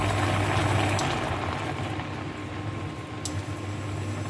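Chicken adobo sauce simmering in a nonstick wok: a steady hiss, with a low hum that stops about a second in.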